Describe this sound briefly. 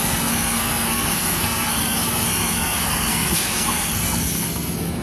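Kiddie drop-tower ride lowering its seat ring with a loud, steady hiss.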